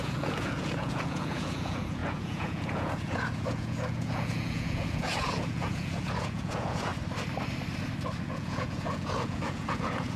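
A Labrador retriever and golden retrievers play-fighting in a tug-of-war over a toy, making short irregular dog vocal sounds, with one louder, sharp cry about five and a half seconds in.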